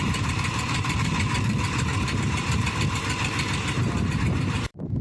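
Farm tractor's diesel engine running steadily, freshly bump-started by pushing, until it cuts off abruptly near the end.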